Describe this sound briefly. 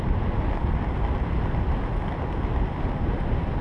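Steady wind noise on the microphone of a camera riding on a moving road bicycle, a low, even rush with no breaks.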